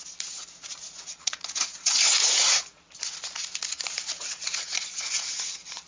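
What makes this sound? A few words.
paper wrapper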